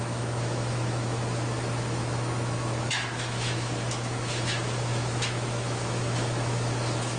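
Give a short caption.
Steady fan whir of commercial tumble dryers running.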